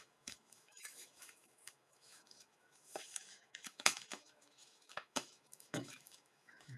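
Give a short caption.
Glossy trading cards being handled and sorted by hand, sliding and flicking against one another: a run of irregular short rustles and clicks.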